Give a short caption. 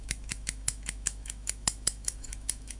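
Close-miked ASMR trigger sounds.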